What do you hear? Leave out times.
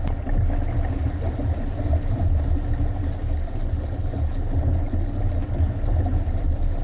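Water rushing and splashing along the hulls of a Hobie sailing kayak under sail, over a heavy, gusting rumble of wind on the microphone.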